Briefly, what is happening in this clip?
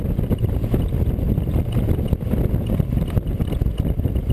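Steady low rumble of wind buffeting a vehicle-mounted camera's microphone, mixed with road noise from a vehicle driving at speed.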